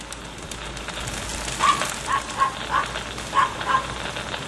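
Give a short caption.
A dog barking in the distance: a run of about seven short barks, over a steady background hiss.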